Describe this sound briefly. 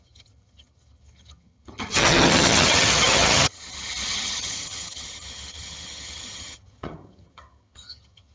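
Compressed oxygen hissing out of a Victor oxygen regulator as gas is let out of the line.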